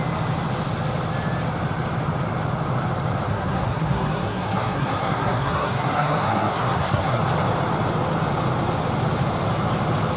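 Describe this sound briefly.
John Deere 9570 STS combine harvesting corn: engine and threshing machinery running steadily with a low hum.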